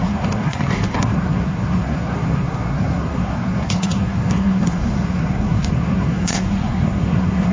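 Steady low hum and rumble of a running vehicle, with a few sharp clicks, the loudest about six and a half seconds in.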